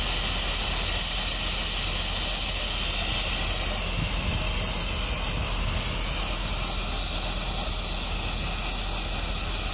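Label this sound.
steam locomotive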